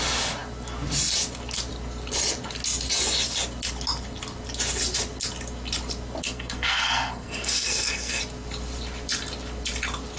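Ramen noodles being slurped and chewed, with several short slurps and a scatter of clicks from chopsticks and a metal spoon against a stainless steel pan.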